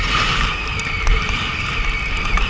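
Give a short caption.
Skis sliding and turning on snow at speed, a steady hiss with wind on the microphone.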